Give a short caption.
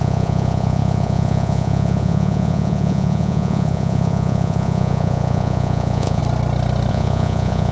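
Allis-Chalmers B tractor's four-cylinder engine running steadily as the tractor drives.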